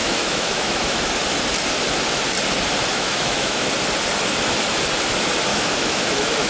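Steady flow of Mara River water, an even, unbroken hiss.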